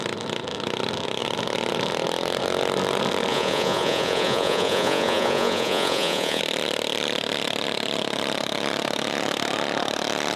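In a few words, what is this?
tractor engine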